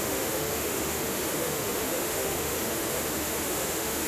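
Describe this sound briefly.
Light aircraft's engine and propeller droning steadily, heard from inside the cabin: a low hum under a broad rushing noise.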